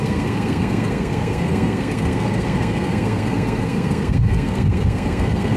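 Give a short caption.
A steady low rumble like an idling vehicle engine.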